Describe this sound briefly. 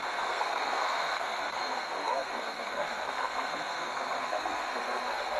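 Static hiss from an FM portable radio's speaker, tuned to a weak, fading Sporadic-E signal in the OIRT band. Faint snatches of a station's voice break through the noise now and then.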